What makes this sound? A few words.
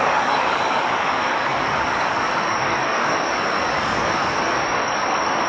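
jet engine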